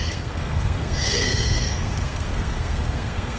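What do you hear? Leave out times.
A man breathing slowly and heavily in sleep.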